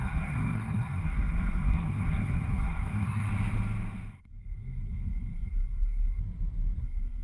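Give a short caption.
Chevrolet vehicle driving, heard through a hood-mounted camera as a loud, steady drone of engine and wind noise.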